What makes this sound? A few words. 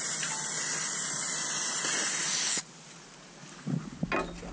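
spray can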